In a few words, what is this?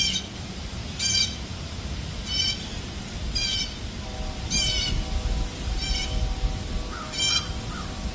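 blue jay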